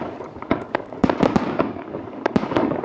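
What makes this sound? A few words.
fireworks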